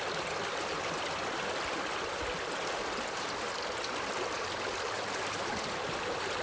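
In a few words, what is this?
stream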